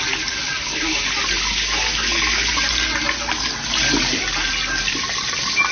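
Water spraying from a pull-out faucet spray head onto bare feet and splashing into a pedicure basin, a steady hiss with small splashes.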